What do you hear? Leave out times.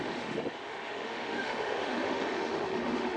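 Express train passing at speed behind an electric locomotive.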